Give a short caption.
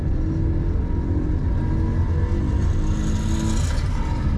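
Car driving on town streets, heard from inside the cabin: a steady low rumble of engine and tyres, with a few brief swells as other traffic passes and the engine note shifting pitch late on.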